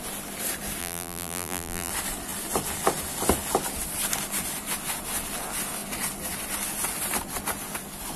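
Spinning reel parts being handled and fitted during reassembly: a steady light rubbing with many small scattered clicks and taps, a few sharper ones about two and a half to three and a half seconds in.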